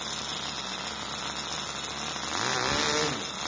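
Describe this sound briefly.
Small Cox glow engine turning a propeller, idling low at about 4,500 RPM with a steady high buzz, its throttle ring and air intake throttle both closed.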